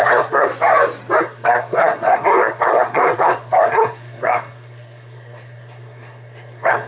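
Dogs barking at each other across a gate in a quick, loud run of about three barks a second. The barking stops about four and a half seconds in and starts again briefly near the end.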